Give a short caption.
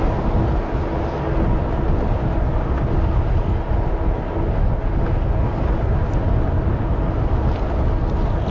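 Wind rushing over the microphone while riding a bicycle, with a steady hum running underneath.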